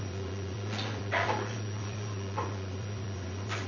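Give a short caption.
Irregular kitchen knocks and clunks.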